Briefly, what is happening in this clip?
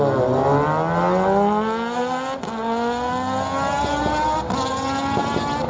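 A sportbike and a sports car accelerating hard side by side on a drag strip.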